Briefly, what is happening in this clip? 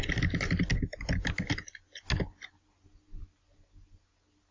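Typing on a computer keyboard: a few separate key clicks.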